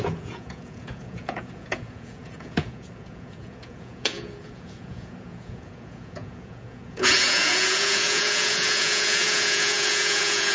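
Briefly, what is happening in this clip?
A few handling clicks and knocks.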